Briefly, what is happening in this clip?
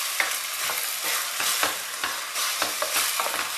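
Chopped onions, tomato and boiled green lentils sizzling in olive oil in a stainless steel pot while a wooden spoon stirs them, scraping and knocking against the pot in irregular strokes.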